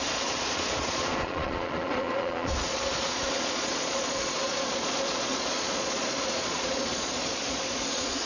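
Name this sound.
spray gun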